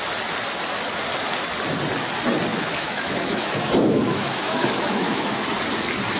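Heavy rainstorm: a steady, loud downpour, with a louder surge about four seconds in.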